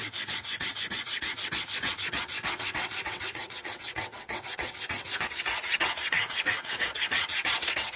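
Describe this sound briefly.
Sanding.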